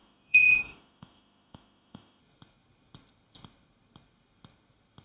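An active buzzer on an Arduino Uno gives one short, high-pitched beep about half a second in, sounding because the potentiometer reading is above the 1000 threshold. Faint regular ticking runs underneath.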